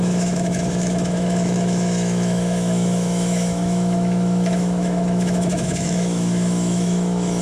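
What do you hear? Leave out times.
Bench grinder with a wire wheel running steadily, its motor humming, while limescale-crusted heating elements from an EcoSmart tankless water heater are drawn back and forth across the spinning wire brush with light pressure. A scratchy brushing noise rides over the hum as the wire scrubs the scale off.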